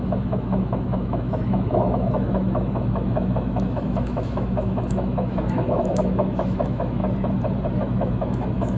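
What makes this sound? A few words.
medical equipment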